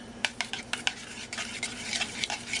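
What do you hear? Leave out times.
A utensil stirring mashed potatoes in a metal pot, with irregular scraping and clinking against the pot's sides and bottom. A steady low hum runs underneath.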